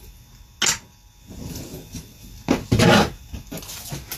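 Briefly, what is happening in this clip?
Thin Baltic birch plywood knocking and clattering as scroll-sawn cutout pieces are pushed out of the panel by hand: a run of sharp wooden knocks.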